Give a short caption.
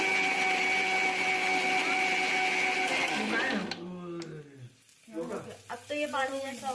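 Electric mixer grinder (mixie) churning malai (milk cream) with water to make butter.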